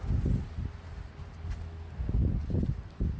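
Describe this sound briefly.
Irregular low thumps and rumble on a handheld phone's microphone: handling noise, with wind buffeting the mic.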